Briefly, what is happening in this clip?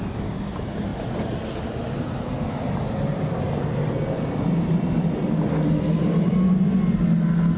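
Wind buffeting the microphone over rushing water from a boat moving at speed.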